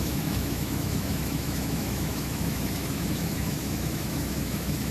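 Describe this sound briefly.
Water cascading down through the fill of a 600-ton HVAC cooling tower and splashing into the basin below, a steady rain-like rush over a heavy low rumble.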